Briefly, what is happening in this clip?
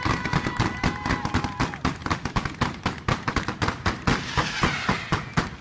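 Aerial fireworks display going off in rapid volleys of sharp bangs.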